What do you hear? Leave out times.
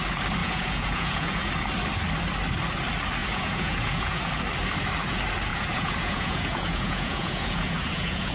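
Lake fountain jets splashing steadily onto the water surface, an even hiss, with a low steady hum underneath.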